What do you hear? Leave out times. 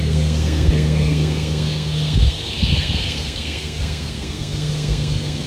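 A steady low mechanical hum over a low rumble.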